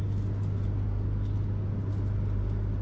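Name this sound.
train interior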